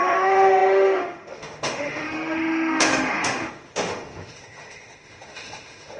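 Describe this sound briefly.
Cattle mooing, several long calls that bend in pitch.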